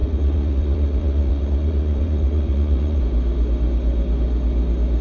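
A steady low machine hum, pulsing quickly and evenly.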